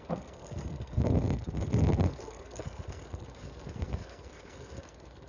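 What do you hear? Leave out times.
Wind buffeting the microphone in irregular gusts of low rumble, several times, over the faint hush of a quiet street.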